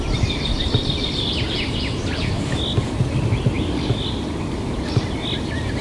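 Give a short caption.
Small birds chirping in short repeated calls.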